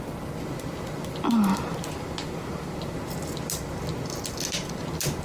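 Sparse, crisp clicks and crackles as a live shrimp's shell is worked apart by hand, over a quiet room. A short low sound that drops in pitch about a second in is the loudest thing.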